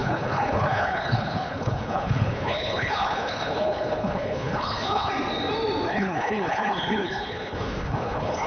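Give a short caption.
Basketball game in a reverberant gymnasium: a ball dribbling on the hardwood court, sneakers squeaking, and players and spectators calling out.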